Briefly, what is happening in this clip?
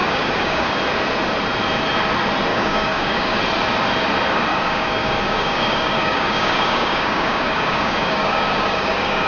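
Airliner turbofan engines on the runway: a steady rush of jet noise with several high steady whines.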